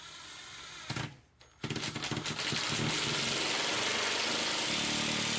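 Cordless drill driving a screw through a barn door floor guide into the floor. The motor runs softly, gives a short loud burst about half a second in, pauses briefly, then runs hard and steady for about four seconds before cutting off suddenly.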